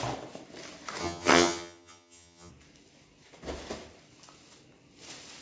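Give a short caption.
Cardboard box and plastic packaging being torn open and handled on a countertop: irregular rustling, tearing and crinkling, with short knocks as items are moved and set down.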